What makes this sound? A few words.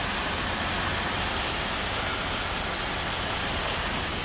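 tire thumper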